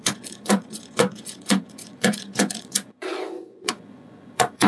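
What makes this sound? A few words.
magnetic balls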